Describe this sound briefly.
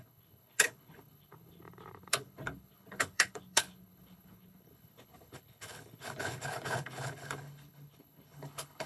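Scattered clicks and knocks of plastic and metal parts of a DeWalt DWE7485 compact table saw being handled: the rip fence with its lock lever, the stand and the mitre gauge being put in its storage spot.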